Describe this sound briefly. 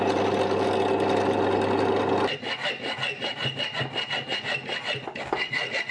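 Benchtop drill press running steadily, its motor humming as the bit bores a hole through a bent euro coin.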